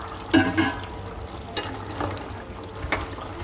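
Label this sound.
ladle stirring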